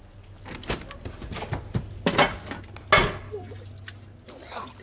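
Several dull thuds and knocks, then a person coughing and gagging over a toilet near the end.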